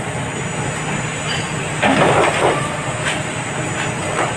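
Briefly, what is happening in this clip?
Scissors snipping hair.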